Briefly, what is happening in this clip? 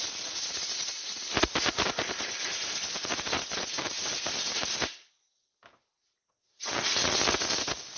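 Pressurised spray hissing hard in long bursts, with some crackle.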